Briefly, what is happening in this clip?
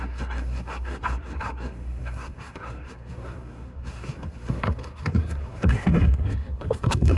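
Upper strut-mount nuts being run down onto the studs by hand through the cargo-area access opening, making a string of small metallic clicks and rattles.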